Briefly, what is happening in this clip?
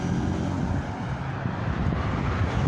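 Road traffic going past.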